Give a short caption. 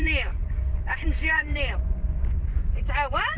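Steady low rumble of a car on the move, heard from inside the cabin, with speech over it.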